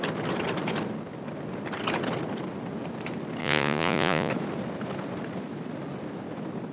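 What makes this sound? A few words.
wind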